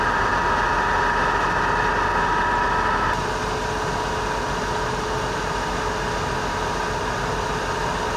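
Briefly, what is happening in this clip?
Fire apparatus engines running steadily at a working fire, a constant mechanical drone with a fixed whine.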